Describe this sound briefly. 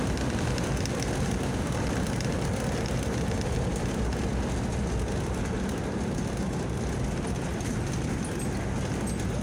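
Steady road noise from a vehicle driving on an asphalt highway, heard inside the cabin: engine drone and tyre rumble, even throughout.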